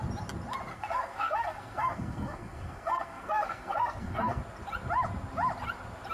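A dog yelping over and over in short, high-pitched yips, about two a second, starting about a second in.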